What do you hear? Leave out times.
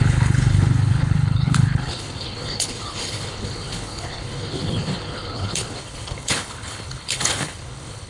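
Outdoor ambience.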